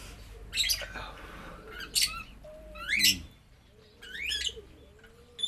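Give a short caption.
Birds chirping.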